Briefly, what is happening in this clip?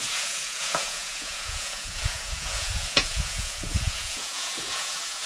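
Buffalo meat frying in a pan and being stirred: a steady sizzle with a spoon clicking and scraping against the pan.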